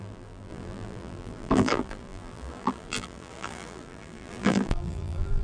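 Car door heard from inside a parked car: a loud clunk about one and a half seconds in, a few short latch clicks, and another clunk about four and a half seconds in. From just after that a steady low rumble takes over, louder than anything before it.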